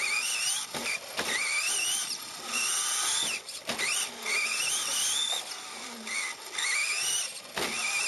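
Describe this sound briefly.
A radio-controlled truck's motor whines up in pitch again and again as the throttle is opened on each straight. Sharp knocks come in between as the chassis hits bumps and lands.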